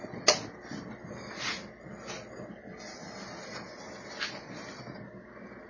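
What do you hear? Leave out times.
Stovetop coffee percolator perking: irregular bubbling and gurgling.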